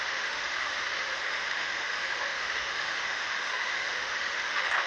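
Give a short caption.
Steady hiss of an amplified voice-recorder recording, with scattered faint clicks and a few brief louder noises.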